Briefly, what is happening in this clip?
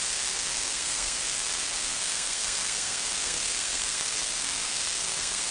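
Steady hiss of recording noise, brightest in the high range.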